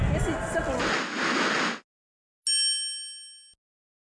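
Market noise with voices, then a rush of noise that swells and cuts off abruptly about halfway through. After a moment of silence, a single bright chime strikes and rings out over about a second: the chime of a channel logo intro.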